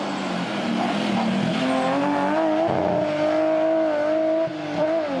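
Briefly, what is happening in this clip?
BMW E36 rally car engine running hard at high revs on a tarmac stage, its note climbing and falling with the throttle.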